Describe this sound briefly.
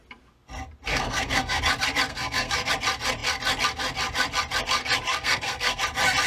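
Hacksaw cutting through the steel barrels of a double-barrelled 12-gauge shotgun held in a miter box. A few light knocks come first as the saw is set in place.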